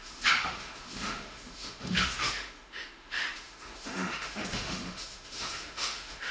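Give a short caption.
Two dogs play-fighting, giving a string of short yips, whines and brief growls.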